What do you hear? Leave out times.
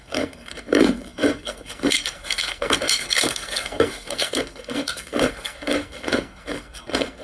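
Hard, clear ice chunks being bitten and chewed: a few loud cracks.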